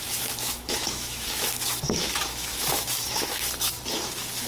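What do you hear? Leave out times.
Hands squishing and kneading wet corn masa dough in a stainless steel bowl as warm water is worked into the masa harina: irregular soft wet squelches and pats.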